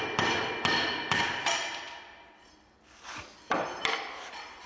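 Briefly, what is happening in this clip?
Hammer blows on steel, a bolt and socket on a mower deck spindle shaft, each strike ringing metallically.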